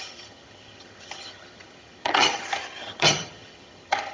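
Aluminium MacBook Air laptop set down on a wooden tabletop and handled: a rubbing knock about halfway through, the loudest, a sharper knock a second later, then a few lighter clicks near the end.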